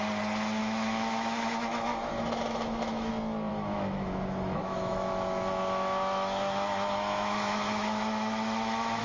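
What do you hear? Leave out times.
Turbocharged Subaru STi race car's flat-four engine, heard from inside the cabin, pulling hard at high revs on track.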